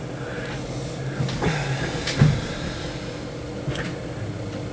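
A low steady hum with three soft knocks or clicks, about 1.5, 2.2 and 4 seconds in; the one near the middle is the loudest.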